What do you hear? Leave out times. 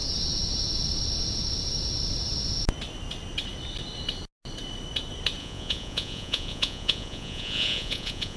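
Forest insects buzzing steadily at a high pitch.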